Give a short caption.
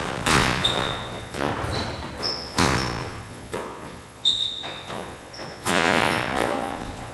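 Basketball bouncing on a hardwood gym floor in a reverberant hall, irregular thuds as it is dribbled and passed, with short high squeaks of sneakers on the court.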